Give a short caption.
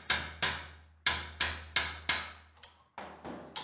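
Light hammer taps on a 22 mm open-end wrench seated on a stuck screw at a pressure washer pump's regulator, to free it anticlockwise.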